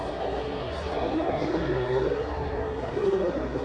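Indoor hall ambience: a steady low hum with faint, distant voices murmuring in the background.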